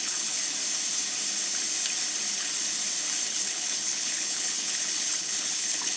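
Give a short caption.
Water pouring down the spillway of a Lego model dam: a steady, hissy rush of splashing water with a few faint ticks.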